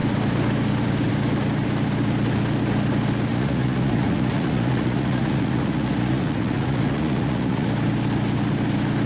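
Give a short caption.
Tow boat's engine running steadily at towing speed, heard from aboard the boat, with the rush of wind and water over it.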